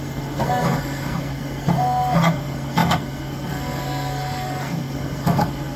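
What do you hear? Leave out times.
Brother PR600 multi-needle embroidery machine running a trace: its hoop carriage moves in many short whirring steps around the design's outline, with scattered clicks, over the machine's steady hum.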